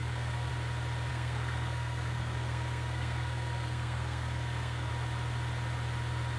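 A steady low hum with an even hiss and a few faint steady whining tones, unchanging throughout, like electrical hum in the recording.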